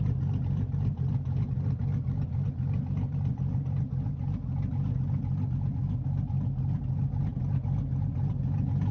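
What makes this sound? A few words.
car engine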